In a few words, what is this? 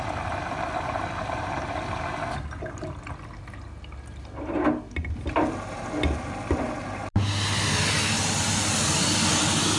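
washing machine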